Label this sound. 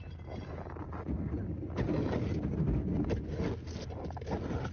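ice chisel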